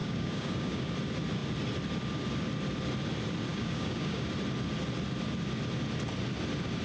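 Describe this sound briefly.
Steady cabin noise inside an Embraer E170 jetliner on approach: the low rush of airflow and the hum of its CF34 turbofan engines, with a faint steady whine running through it.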